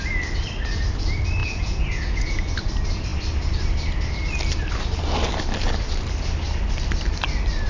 Mariborski otok, river Drava, tiny sand bay under old trees - high waters, almost still